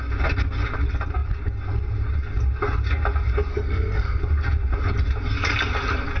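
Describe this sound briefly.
Off-road SUV crawling over dirt mounds: its engine runs as a steady low rumble under constant rattling and clatter from the body and the front-mounted camera pole. Several louder scrapes and knocks come through.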